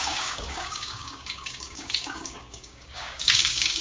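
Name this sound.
water tap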